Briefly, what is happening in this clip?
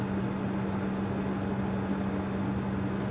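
Colored pencil shading on paper, a soft, even scratching of the pencil lead, over a steady low background hum.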